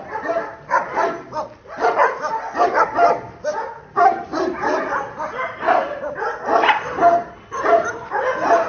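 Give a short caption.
Many kennelled dogs barking and yipping at once in a dense, unbroken chorus of overlapping calls.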